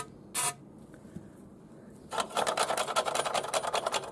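Two short sprays from an aerosol lubricant can with a straw, putting lube on the rust-prone chain-adjuster bolts of a motorcycle's rear axle. From about halfway, two seconds of fast, rhythmic rasping at the rear axle.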